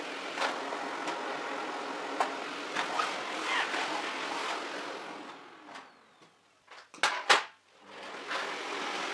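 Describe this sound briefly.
Canister vacuum cleaner running as its floor head is pushed over a rug and floor.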